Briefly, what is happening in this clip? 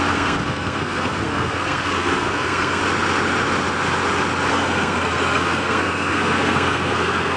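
County 1454 tractor's six-cylinder diesel engine running steadily under heavy load while pulling front and rear ploughs through the soil.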